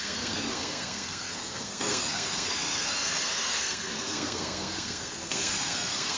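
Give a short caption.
Carpet-cleaning floor wand extracting a carpet: a steady suction hiss.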